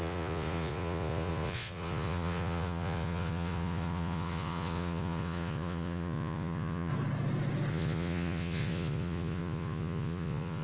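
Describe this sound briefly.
Rail Runner Express commuter train departing, its MP36PH diesel locomotive passing close while pushing bilevel coaches.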